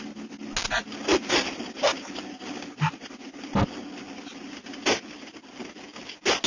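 Inside a truck cab driving a rough dirt track: a steady low engine drone, broken by about ten short, loud, sharp cracks at irregular intervals, two of them close together near the end.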